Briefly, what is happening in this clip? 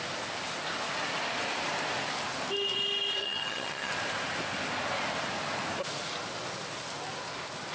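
Street ambience: a steady noisy hiss.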